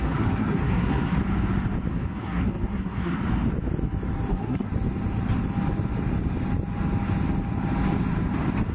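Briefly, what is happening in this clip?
Kobelco 7055 crawler crane's diesel engine running steadily, with a faint high whine over it.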